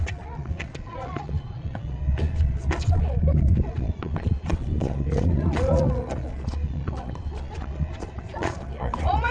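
Children's voices calling out and squealing, mixed with many short sharp pops of tennis balls bouncing and being struck by rackets. A loud, high-pitched child's shout comes near the end.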